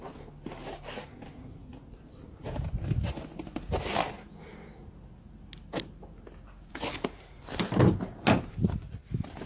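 Nissan Rogue car door handle pulled and the door opened: two loud thunks half a second apart, after a couple of sharp clicks a few seconds earlier.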